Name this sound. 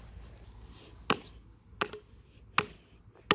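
knocks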